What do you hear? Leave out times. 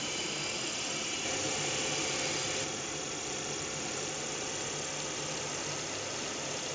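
Artificial rice extruder production line machinery running: a loud, steady machine noise with a strong hiss.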